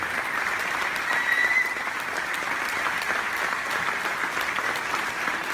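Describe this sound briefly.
Audience applauding steadily.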